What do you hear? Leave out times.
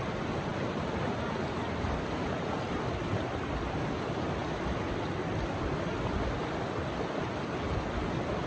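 River rapids rushing steadily over and between boulders: the Río Pacora pouring through a small rocky chute in a continuous, even flow of white water.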